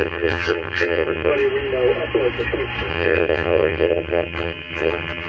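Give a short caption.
A man's voice received on the 75-metre AM calling frequency (3.885 MHz) by a Flex-5000A and heard through its computer speakers. He talks without a break, with the radio audio cut off above about 3.5 kHz and a steady low hum underneath.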